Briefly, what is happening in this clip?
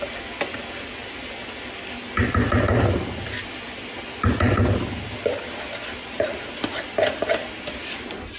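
Plastic yogurt tub being emptied over a glass baking dish of fruit salad: three dull thumps, two close together and one later, among scattered light clicks and knocks.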